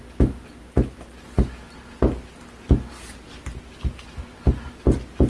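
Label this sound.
glue stick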